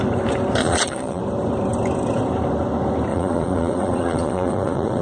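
Steady hum inside a parked car's cabin, with a single sharp paper rustle about a second in as the brown paper takeout bag is picked up.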